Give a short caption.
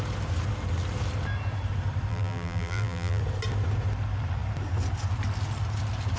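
Cooking at a saucepan on a gas stove.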